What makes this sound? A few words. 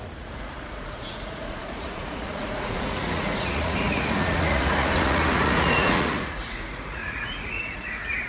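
crow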